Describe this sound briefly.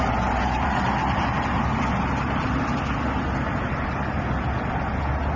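A passing vehicle's steady rushing noise slowly fading away, with a low rumble underneath.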